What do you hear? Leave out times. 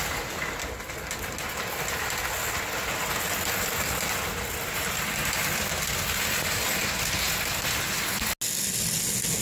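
Model train running on the layout's track: a faint steady hiss of wheels on rail with light clicks.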